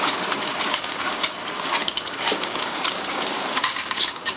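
Irregular clinks and scrapes of hand tools working on wrecked cars and crash debris, over a steady background rush.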